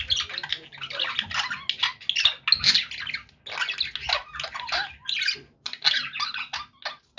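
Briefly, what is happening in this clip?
Several budgerigars chattering with squawks and chirps.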